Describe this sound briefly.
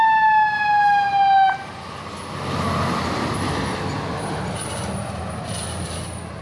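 Fire apparatus siren wailing.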